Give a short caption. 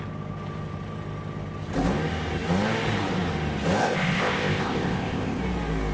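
Exhaust of a 2007 Ford Focus SE hatchback's four-cylinder engine.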